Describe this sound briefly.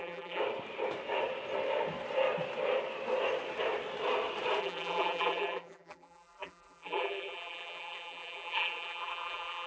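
O gauge model trains running on three-rail track.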